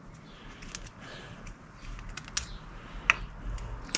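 Side cutters snipping plastic zip ties off a motorcycle fuel pump assembly: several sharp, faint clicks at uneven intervals.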